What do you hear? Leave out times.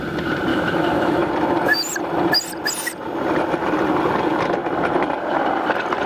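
Maxitrak Alice miniature live-steam quarry Hunslet locomotive running along the miniature railway track.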